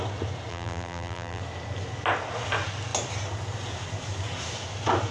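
Masala frying in an iron kadhai with a steady sizzle, while a steel spatula scrapes and knocks against the pan as mashed potato is stirred in. There are a few sharp knocks between about two and three seconds in and another near the end.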